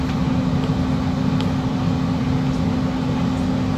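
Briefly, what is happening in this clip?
Steady low hum with one constant tone, with a few faint ticks of an Apple Pencil's tip on an iPad's glass screen.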